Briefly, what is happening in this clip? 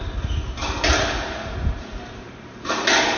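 A doubles squash rally heard through a television's speaker.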